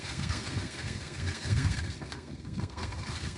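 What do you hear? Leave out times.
Soft rustling and handling noise with low bumps, as a plastic packet of magnesium sulfate fertilizer is handled and shaken out into a plastic drum.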